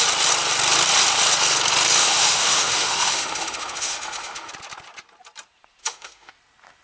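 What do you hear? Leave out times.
Homemade stump grinder, an edger's 10-inch carbide-tipped saw blade driven by a Briggs & Stratton 4.5 hp vertical-shaft engine, grinding into a mulberry stump under load, the engine's pitch wavering.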